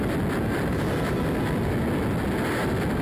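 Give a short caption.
Steady rushing noise of airflow and engine heard by a camera mounted on the outside of a HAL Tejas fighter jet in flight, wind pressing on the microphone at an even level throughout.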